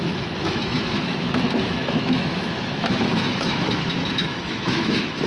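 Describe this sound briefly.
Diesel shunting locomotive passing close by, its wheels clicking over the rail joints.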